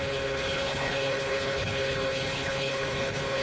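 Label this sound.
motorcycle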